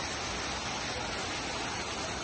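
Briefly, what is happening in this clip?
Steady rush of a waterfall's falling water.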